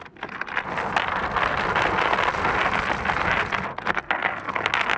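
Anchor chain running out over the bow as the anchor is let go: a dense metallic rattle for about three seconds, then a few separate clanks near the end.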